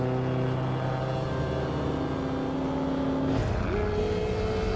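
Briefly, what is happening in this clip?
Vintage racing car engines running hard at speed.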